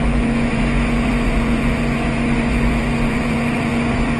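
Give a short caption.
V8 engine of a tunnel-hull jet boat running steadily under way.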